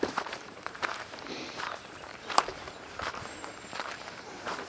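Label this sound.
footsteps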